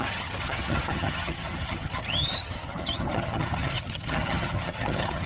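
Ox wagon on the move: an irregular patter of clicks and rattles over a low rumble, with a sharp crack at the start and a single rising whistle about two and a half seconds in.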